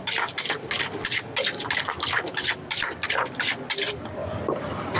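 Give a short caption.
A wooden pestle pounds tomatoes and chillies in a clay som tam mortar with quick, repeated strikes, bruising the ingredients for a spicy Thai salad.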